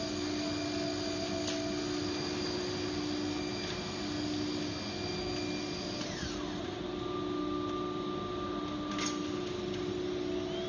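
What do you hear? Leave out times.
Holztek R1325 CNC nesting router running, a high spindle whine over the steady noise of its dust extraction as the head works across a panel.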